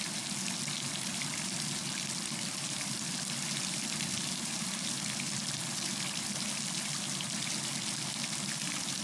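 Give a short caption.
A pool fountain's central spray jet, its water falling back onto the pool surface in a steady splashing of droplets.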